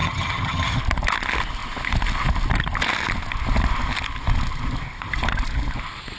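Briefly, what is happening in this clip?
Windsurf board planing over choppy water, heard from a GoPro on the boom: a steady rush of water splashing and slapping against the board, over a low wind rumble, swelling and easing as it crosses the chop.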